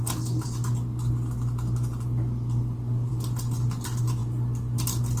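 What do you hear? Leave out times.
Irregular, continuous clicking of fingers typing on a computer keyboard over a steady low hum. Faint, muffled television dialogue comes through in stretches from another room.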